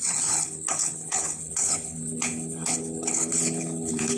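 Metal spoon stirring chopped raw fish and vegetables in a stainless steel bowl, clinking sharply against the bowl about five times. A steady held tone sounds underneath from about a second in.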